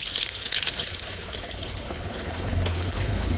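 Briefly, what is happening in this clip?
Plastic Rubik's cubes cracking and crunching as they are crushed under a forklift's tyre, with the forklift's engine running low underneath.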